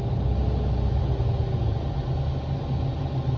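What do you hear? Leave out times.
2007 New Flyer D40LFR transit bus heard from inside the cabin, its Cummins ISL diesel engine running with a steady deep drone in slow traffic.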